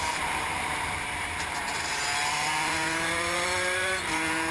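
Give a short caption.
125cc racing motorcycles at full throttle on a circuit. The engines climb in pitch and drop back again and again as the riders shift up through the gears.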